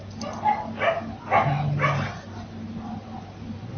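A dog barking faintly: four or five short barks in the first half, then it stops.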